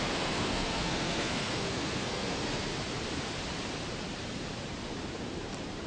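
Steady rush of turbulent water at the Boiling Pot below Victoria Falls: an even, dense noise that gradually fades a little.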